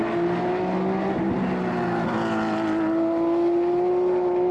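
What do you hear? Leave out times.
LMP prototypes and GT1 race cars driving past one after another, their engines revving up and down through gear changes with a few lifts and downshifts.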